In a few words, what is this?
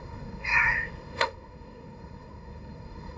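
crow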